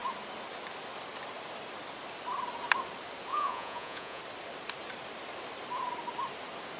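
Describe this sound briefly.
An animal calling in the distance.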